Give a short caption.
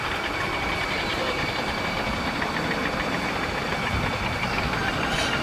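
Steady distant rumble of a Dassault Falcon 7X's jet engines as the business jet climbs away after takeoff.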